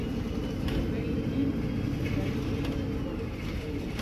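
Mercedes-Benz O-500U city bus under way, heard from inside the cabin: a steady low diesel drone with a few short rattles and a faint high whine that slowly rises.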